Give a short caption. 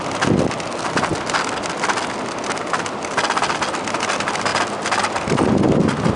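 Bicycle rattling as its tyres roll over wooden boardwalk planks, a quick uneven clatter of knocks.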